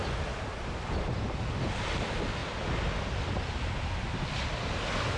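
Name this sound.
sea waves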